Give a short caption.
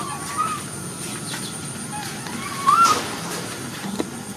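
A few short, wavy whistled animal calls.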